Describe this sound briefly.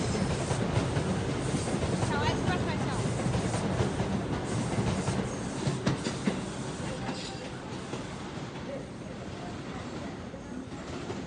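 A New York City Subway 2 train of R142 cars departing an elevated station.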